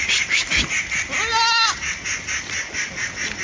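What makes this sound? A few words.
goat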